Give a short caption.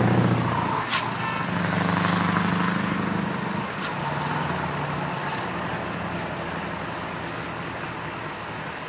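Scania V8 truck engine with an open exhaust pipe pulling away under load, its note rising through the revs and dropping several times at the gear changes.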